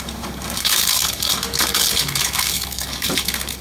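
Foil wrapper of a jumbo pack of Prestige football cards crinkling as it is handled, loudest about a second in.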